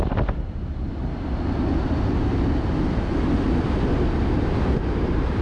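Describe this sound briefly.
Jeep Wrangler Rubicon driving: engine, tyre and wind noise.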